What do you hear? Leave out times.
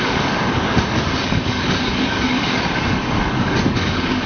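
Freight train of loaded container flat wagons rolling past at speed: a steady rumble of steel wheels on the rails.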